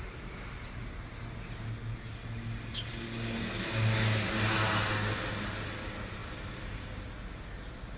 Xiuchuan St., Sanxia Dist. - In a square
In a square in front of the old house, Old people, Bird calls, Traffic Sound
Binaural recordings
Sony PCM D50 + Soundman OKM II
Sanxia District, New Taipei City, Taiwan, July 2012